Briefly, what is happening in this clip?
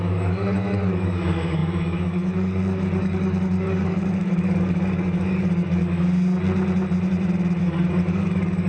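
DJI Phantom quadcopter's motors and propellers humming steadily, heard from the camera on the drone itself.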